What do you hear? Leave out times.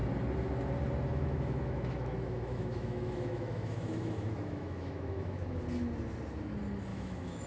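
Renault Citybus 12M city bus heard from inside the passenger cabin, its diesel engine and drivetrain running.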